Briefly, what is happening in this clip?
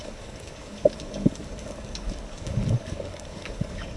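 Muffled underwater ambience picked up by a camera in a waterproof housing, with irregular soft knocks and faint scattered clicks over a low steady hum.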